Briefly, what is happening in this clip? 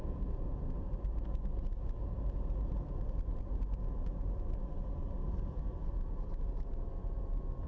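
Car running along a paved road, heard from inside the cabin: a steady low rumble of engine and tyre noise with a faint steady whine.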